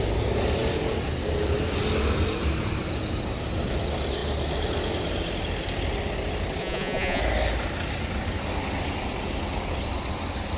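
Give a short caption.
Road traffic: a slow queue of cars idling and creeping past, a steady low rumble of engines and tyres.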